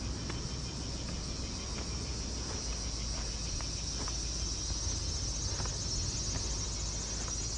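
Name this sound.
insects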